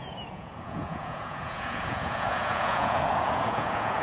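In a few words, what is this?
airplane engine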